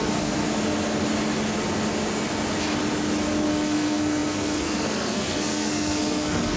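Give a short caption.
Industrial laundry machinery running.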